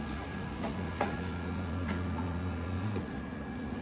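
Eversys Enigma super-automatic espresso machine pulling a shot, its pump giving a steady low hum that cuts off about three seconds in as the extraction finishes. A couple of light clicks come from the machine.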